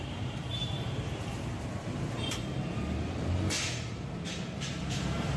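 Steady rumble of road traffic, with a sharp click about two and a half seconds in and a short hiss about three and a half seconds in.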